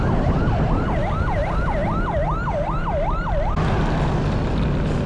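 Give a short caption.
Emergency vehicle siren on a fast yelp.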